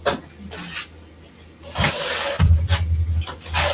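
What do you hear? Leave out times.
A man kicking up into a handstand against a wooden door.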